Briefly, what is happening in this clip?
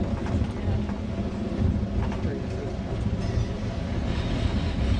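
Bus engine and road noise heard from inside the cabin while driving: a steady low drone with scattered knocks and rattles.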